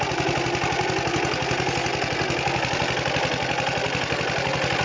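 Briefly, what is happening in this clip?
Engine of a farm plowing machine running steadily with a chugging note.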